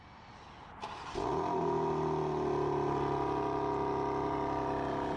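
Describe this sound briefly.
2024 BMW M4 Competition's 3-litre twin-turbo inline-six, remote-started, heard through its quad-tip exhaust.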